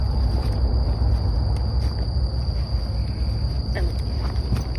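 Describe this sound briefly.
Crickets singing in a steady, unbroken high-pitched trill, over a low rumble, with a few sharp clicks.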